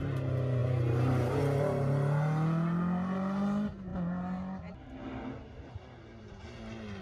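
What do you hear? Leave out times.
Historic rally car engine revving hard as it passes, with the pitch gliding down and back up through gear changes.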